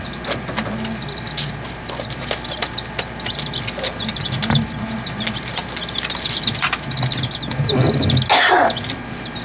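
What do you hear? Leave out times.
Young chicks peeping: many short, high chirps in quick runs.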